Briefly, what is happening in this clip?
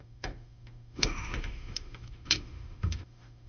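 Adjustable wrench working a brass flare nut on a copper refrigerant line, tightening a new TXV: scattered metallic clicks, knocks and short scrapes.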